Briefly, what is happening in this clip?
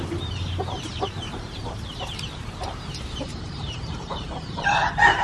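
Chickens clucking.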